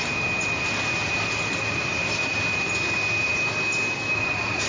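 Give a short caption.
Fully automatic toilet-roll and kitchen-towel packing machine running.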